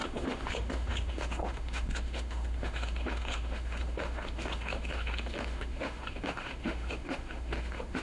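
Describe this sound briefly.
Close-miked eating of spicy steamed monkfish with thin wheat noodles: slurping noodles and chewing, with crunchy bites and many small wet mouth clicks throughout.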